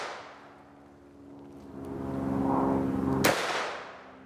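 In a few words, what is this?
revolver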